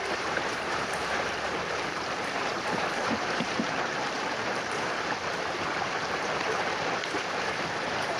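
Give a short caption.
Shallow rocky stream rushing and splashing over stones in small rapids: a steady, even rush of water.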